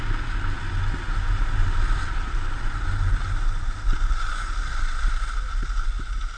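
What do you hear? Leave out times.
Wind buffeting a GoPro's microphone and skis hissing and scraping over packed snow on a downhill run.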